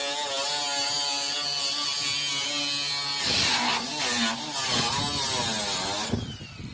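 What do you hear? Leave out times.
Flex 24-volt brushless cordless angle grinder with a cutoff wheel cutting through car-body sheet steel. Its motor whine dips and recovers in pitch again and again as the wheel loads up in the cut, over the hiss of the cutting.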